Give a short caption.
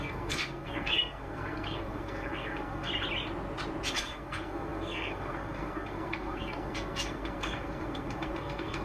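Budgerigars chirping and chattering in their cage: short twittering calls come in quick, irregular runs throughout. There are a few sharp clicks.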